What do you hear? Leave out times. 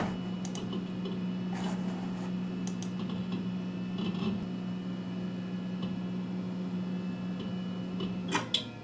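NeXT Cube computer shutting down: its steady hum runs under a few sharp mouse clicks.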